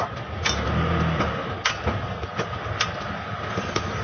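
A metal tool striking snail shells on a wooden board, about six sharp, irregularly spaced knocks, cracking off the shell tips so the meat can be sucked out. A steady engine-like hum with a thin high tone runs underneath.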